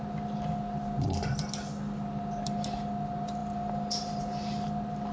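Scattered computer mouse and keyboard clicks, with one louder low thump about one and a half seconds in, over a steady electrical hum.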